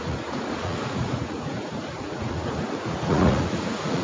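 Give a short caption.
Sea surf breaking and washing against the rocks below the cliff, mixed with wind buffeting the microphone.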